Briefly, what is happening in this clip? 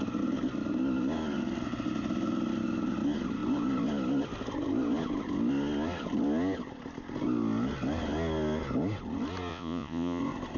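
Honda CR250R's two-stroke single-cylinder engine running under load as the dirt bike is ridden, its revs rising and falling over and over with the throttle.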